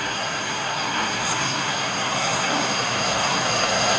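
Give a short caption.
Multiple-headed DB Class 218 diesel-hydraulic locomotives working under power as they approach and pass. The sound grows steadily louder throughout, a high steady whine over the engine drone.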